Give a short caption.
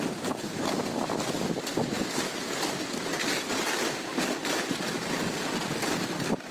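Sled being pulled over snow by a dog: a continuous scraping, crunching noise with many small crackles.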